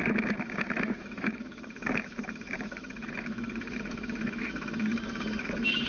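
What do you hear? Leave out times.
Riding noise from a bicycle in motion: a steady rumble of tyres and wind with frequent rattling clicks.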